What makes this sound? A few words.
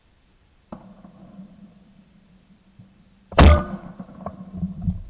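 shotgun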